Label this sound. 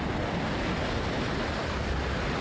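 ocean waves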